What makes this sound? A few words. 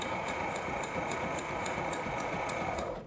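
sewing machine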